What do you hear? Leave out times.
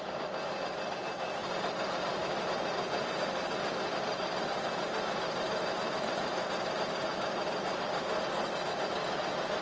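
Metal lathe running steadily, its four-jaw chuck spinning an offset-mounted half-inch shaft while the tool takes fine cuts to turn a new cam. The motor and gearing give a constant hum with a few steady tones.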